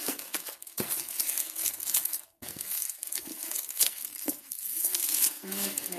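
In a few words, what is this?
canvas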